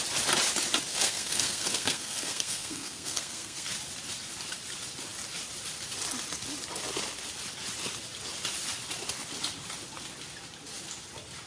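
Outdoor ambience: a continuous crackling rustle with fine clicks, and a few faint, short wavering calls.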